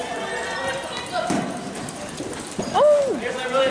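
Hoofbeats of several polo ponies moving on the dirt floor of an indoor arena, with spectators' voices in the background. About three seconds in comes a short call that rises then falls, the loudest moment.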